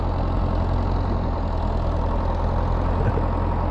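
Vehicle engine idling steadily, an even low hum with no change in speed.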